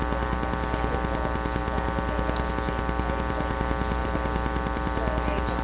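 Steady electrical hum and buzz, many tones stacked together, with a faint fast ticking running through it: mains hum picked up in the recording.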